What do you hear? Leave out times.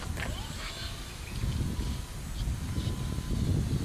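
Wind buffeting the microphone with an uneven low rumble, over the faint whine of an E-flite Apprentice RC trainer's electric motor flying overhead.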